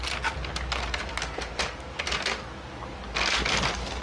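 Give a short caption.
Hands opening the retail box of an action camera: a dense patter of quick clicks and plastic packaging crinkling.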